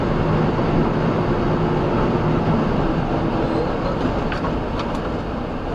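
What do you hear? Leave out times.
Road and engine noise inside a semi truck's cab as it slows from highway speed.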